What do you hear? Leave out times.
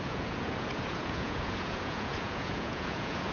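Whitewater rapid rushing and churning steadily around a slalom kayak as it is paddled through the waves.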